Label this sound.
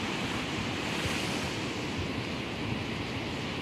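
ocean surf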